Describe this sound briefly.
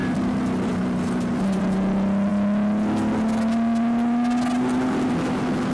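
In-cabin sound of a BMW rally car's engine running hard under load. The pitch climbs as it pulls.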